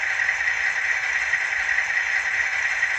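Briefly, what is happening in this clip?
Sound decoder of a Fleischmann N-gauge DR BR 112 (ex-V100) diesel model playing its diesel engine running sound at standstill through the tiny onboard speaker: a steady, thin, hissy sound.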